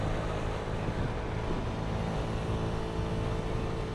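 Honda CG 125's single-cylinder four-stroke engine running steadily at highway cruising speed, with wind and road noise from riding.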